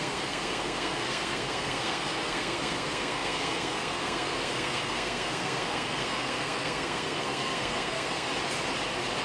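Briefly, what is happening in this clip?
Feed-mill machinery running with a steady, even noise as chicken feed is mixed and readied to be blown through pipes to the barns.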